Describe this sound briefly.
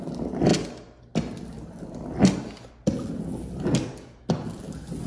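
Small hand seam roller pressed and rolled in strokes across natural hyacinth-veneer wallcovering, about five or six passes, each starting sharply and rumbling off. The paper is being rolled down to work out air pockets and make it lie flat.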